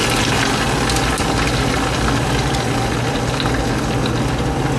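Beaten egg and chopped vegetables sizzling over fried potato chips in a hot nonstick frying pan as the egg is poured in: a steady soft hiss with a few light crackles.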